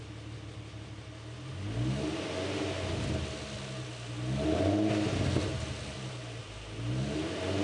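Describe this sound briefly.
Nissan 350Z's 3.5-litre V6 breathing through a Buddy Club aftermarket single exhaust.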